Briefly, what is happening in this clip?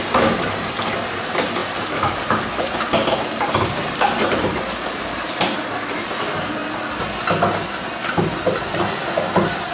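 Electric winch straining under load as it drags a 13,000 lb Haas VF-3 milling machine on timber skids over steel pipe rollers.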